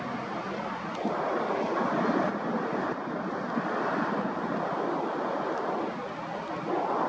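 Surf washing on a beach: a steady rushing noise that swells about a second in and again near the end, with wind buffeting the microphone.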